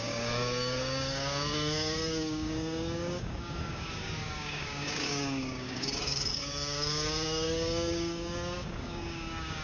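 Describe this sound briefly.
Kawasaki KX85's two-stroke single-cylinder engine heard from on board, revving as the bike is ridden round the circuit.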